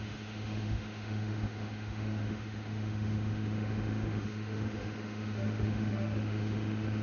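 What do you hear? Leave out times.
Fishing boat's motor running steadily at speed, a constant hum, with the rush of water and wind as the boat cuts through the lake.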